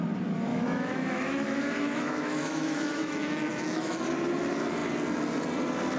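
A pack of endurance-racing superbikes running at high revs, many engines overlapping, with their pitches rising as they accelerate.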